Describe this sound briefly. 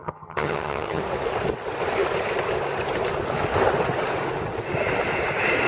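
Muffled water sound heard underwater.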